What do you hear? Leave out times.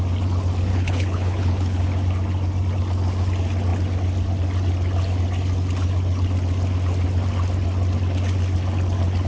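Boat motor running steadily at low speed with water splashing and trickling along the hull as the boat runs a trotline.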